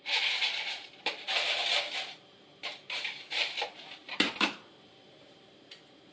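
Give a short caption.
Dry spaghetti rattling in a plastic food container and the container knocking as it is handled, in several bursts of clatter and sharp knocks with short pauses between.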